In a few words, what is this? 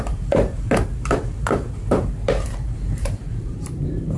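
spatula stirring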